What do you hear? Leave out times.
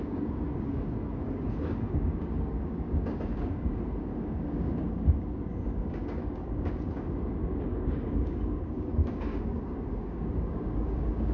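Cologne Stadtbahn light-rail car running along street track, heard from inside the car: a steady rumble of wheels and motors with occasional clacks.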